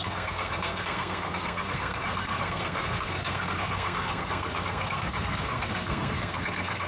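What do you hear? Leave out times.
Shantui crawler bulldozer's diesel engine running steadily under load, with a thin high squeal above it.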